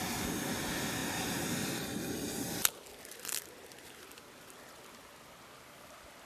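A handheld gas torch's flame hissing steadily, then shut off abruptly just under three seconds in. After that only the quiet, steady rush of the stream remains, with one brief noise.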